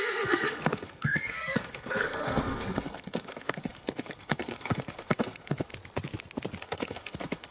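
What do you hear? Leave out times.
Horse and chariot: rapid hoofbeats run throughout.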